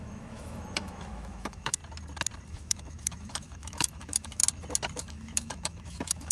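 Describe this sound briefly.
Ratchet turning a 5/8-inch socket on an extension to back out the last alternator bolt.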